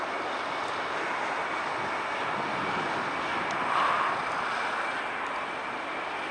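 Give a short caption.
Airbus A330-200 jet engines at takeoff power during the takeoff run and climb-out: a loud steady rushing noise with a high whine.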